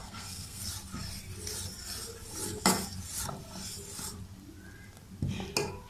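Steel ladle stirring thick kheer in a stainless steel pan, scraping and rubbing along the bottom and sides, with a few light knocks of the ladle against the pan.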